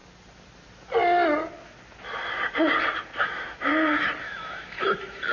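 A man groaning and wheezing: a short falling groan, a longer groan about a second in, then a run of rasping, partly voiced breaths. It is acted as the laboured breathing of a dying man.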